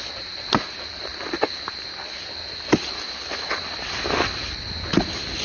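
A hoe chopping into packed dirt: three sharp strikes about two seconds apart, the last loudest, with a few smaller knocks between. A steady high insect call runs underneath.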